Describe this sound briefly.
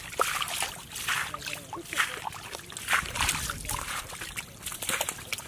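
Irregular splashing and squelching in shallow, muddy water as catfish thrash and a person wades through the mud catching them.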